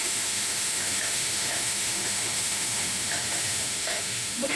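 Steady sizzle of chicken frying in oil, with light knife taps on a cutting board as an onion is sliced, the taps coming more often near the end.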